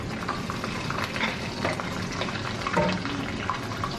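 Steady crackling sizzle of food frying, with the clicks and scrapes of a wooden spoon scooping meat sauce from a pan onto spaghetti in a foil tray.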